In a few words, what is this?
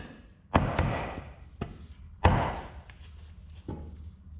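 hammer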